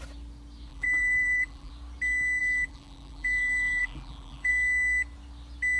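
A 2005 Toyota Prius's dashboard warning chime beeping five times, each beep just over half a second long and about a second apart, over a faint steady hum. The beeping goes with the warning lights coming on at the first power-up after the battery rebuild, when the hybrid system fails to start.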